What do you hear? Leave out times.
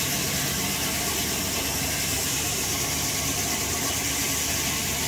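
Circular sawmill running: the big spinning blade and its power unit make a loud, steady machine noise while the carriage feeds an ash log through the saw.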